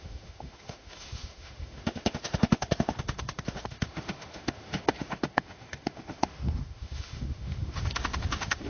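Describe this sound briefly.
Food preparation by hand: a knife tapping in quick runs on a wooden board, and a wooden pestle knocking in a clay mortar as shredded green mango is mixed, with scattered sharper clicks and a few dull thumps.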